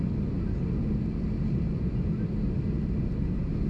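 Airbus A320 cabin noise while taxiing: a steady low rumble from the jet engines and the rolling landing gear.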